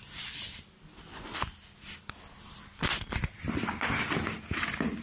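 Sneakers handled by hand over a tiled floor: one sharp knock about two and a half seconds in, then light taps and rustles.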